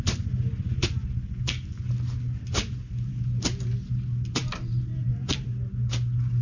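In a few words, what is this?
slasher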